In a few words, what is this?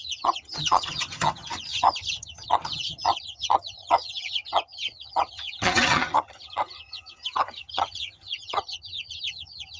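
chicken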